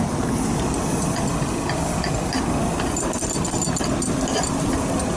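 A small wire whisk scraping and tapping against the inside of a mixing bowl as batter is scraped out into a waffle maker. The clicks are irregular and come thickest in the second half, over a faint steady hiss.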